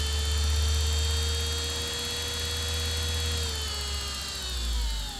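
Brushless DC servo motor driving a Wolf Jahn 8 mm watchmaker's lathe by belt, whining steadily at its top speed of about 5,000 RPM over a low drone. About two thirds of the way in, the pitch starts to fall as the motor winds down.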